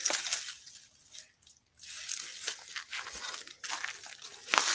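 Irregular rustling and crunching of dry leaves and brittle undergrowth, heard in several short clusters with gaps between them.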